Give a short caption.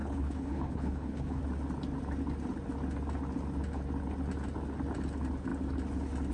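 Pork chops simmering in whiskey in a frying pan covered with a glass lid: steady bubbling and sizzling with many small pops, over a low steady hum.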